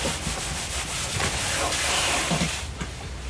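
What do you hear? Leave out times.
Soft rubbing and shuffling of a clothes iron being pushed back and forth over fabric on an ironing board.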